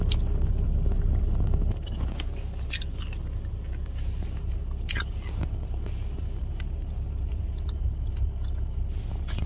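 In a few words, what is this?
car interior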